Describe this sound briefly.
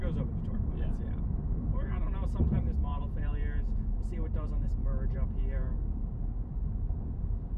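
Steady road and tyre noise inside a Toyota's cabin at highway speed, a constant low rumble.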